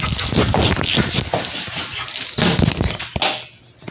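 Scuffling, rustling and short knocks from a puppy at play and a phone being jostled against couch fabric, dropping almost to quiet about three and a half seconds in.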